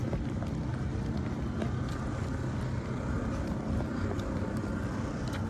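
Outdoor market ambience with wind rumbling on the microphone: a steady low rumble with a faint hum and scattered faint clicks and knocks.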